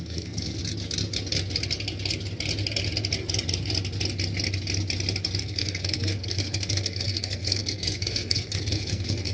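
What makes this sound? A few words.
car engine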